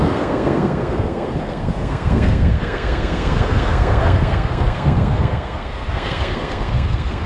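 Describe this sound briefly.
Sea waves breaking and washing over shore rocks, with wind buffeting the microphone.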